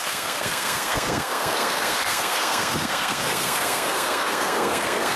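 Rushing wind on a body-worn camera's microphone and snow hissing as a skier tumbles and slides down the slope in a wipeout. The noise is steady and swells a little partway through.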